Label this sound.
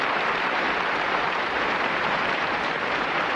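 audience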